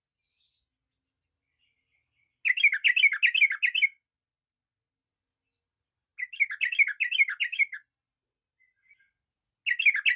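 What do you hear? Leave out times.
Yellow-vented bulbul singing.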